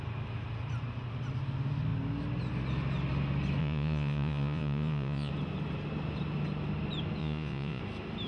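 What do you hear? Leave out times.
Twin MerCruiser 7.4L MPI big-block V8 inboards running at idle, heard close up from the open engine bay.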